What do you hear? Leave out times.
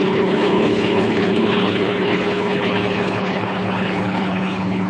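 Rotax 503 two-stroke twin engine of a Thruster microlight in flight overhead, a steady droning note that slowly fades as the aircraft moves away.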